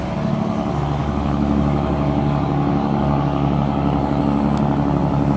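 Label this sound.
boat engine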